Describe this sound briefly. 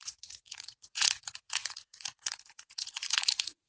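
Thin clear plastic earphone packaging crackling and crinkling as the white in-ear earphones are pried and pulled out of it.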